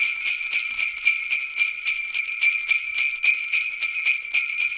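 Sleigh bells shaken in a steady rhythm, about four shakes a second, with bright jingling.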